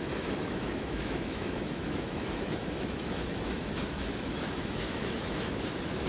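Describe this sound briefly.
Freight cars of a Norfolk Southern train rolling past close by: a steady rumble with wheels clacking over the rail joints.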